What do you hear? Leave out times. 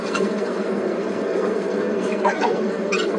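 A dog whining in several bouts of short, high, wavering whimpers over a steady hum.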